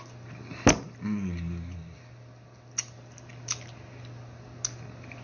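Someone eating chicken feet: a loud sharp click about half a second in, a short hummed "mm", then a few fainter clicks, over a steady low hum.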